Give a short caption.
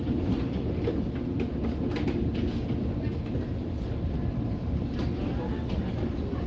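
Tokyo Metro 05 series electric commuter train heard from inside the car, rolling at speed: a steady rumble of wheels on rail, with sharp clicks as the wheels pass over rail joints and switches.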